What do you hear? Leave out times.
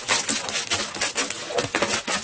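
Scissors cutting through a plastic bubble mailer, with the plastic crinkling and crackling irregularly as it is handled.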